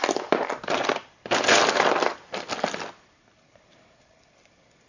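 Cat-food pouches crinkling as they are torn open and squeezed, in three bursts that stop a little past halfway.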